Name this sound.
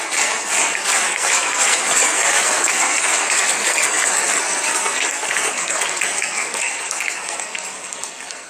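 applause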